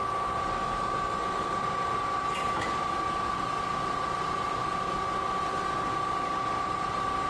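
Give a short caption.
Warner & Swasey No. 5 ram-type turret lathe running with a steady whine and hum.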